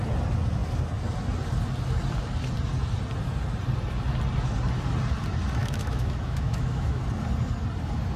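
Steady low rumble of outdoor background noise, with no clear events standing out.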